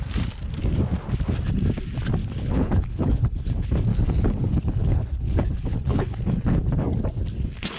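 Wind buffeting the microphone of a camera carried at a run, a heavy uneven rumble crossed by many irregular knocks and rustles.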